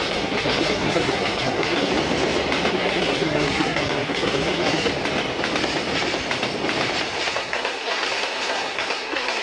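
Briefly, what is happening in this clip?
Container wagons of a freight train rolling past on the rails with a steady wheel-on-rail rumble.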